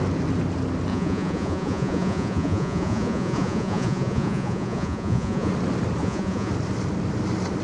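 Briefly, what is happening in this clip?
Steady low drone of a tug-pushed barge passing close by, with water washing along the hull and wind buffeting the microphone.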